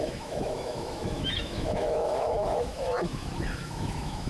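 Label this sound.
lion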